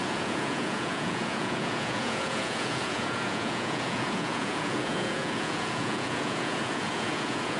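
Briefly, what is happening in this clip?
1878 Goddard & Massey steam beam engine running.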